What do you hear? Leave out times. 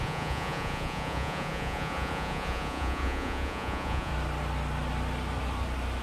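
Steady low mechanical hum of a running motor with a constant hiss over it.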